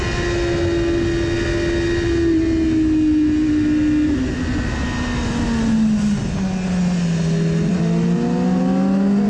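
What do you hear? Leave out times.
BMW S1000RR's inline-four engine pulling hard at high revs. Its pitch climbs and falls with the throttle.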